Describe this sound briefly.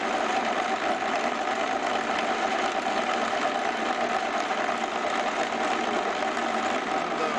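ТВ-6 metalworking lathe running, with an even, unchanging machine whir and hum.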